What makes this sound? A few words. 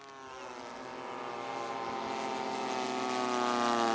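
model airplane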